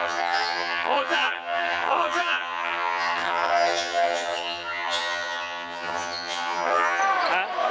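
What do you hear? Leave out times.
Basketball game on a hardwood gym floor.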